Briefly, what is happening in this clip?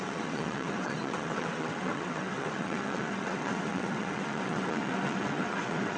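A train running on the rails, a steady rumble of wheels and running gear.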